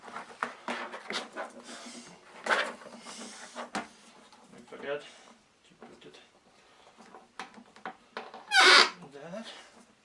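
A man's voice muttering without clear words while he handles the table's plastic clamps and aluminium poles, with scattered clicks and knocks. A brief, loud sound of wavering pitch comes about eight and a half seconds in.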